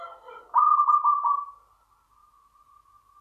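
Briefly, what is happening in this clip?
Zebra dove (perkutut) cooing: several phrases of quick, evenly repeated coo notes.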